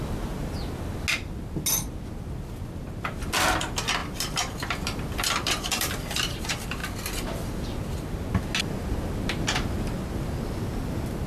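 Sharp clicks and metallic clinks of hand tools and parts being handled at the rear hub of an electric-assist bicycle. A few single clicks come first, then a quick run of clinks in the middle and a couple more near the end.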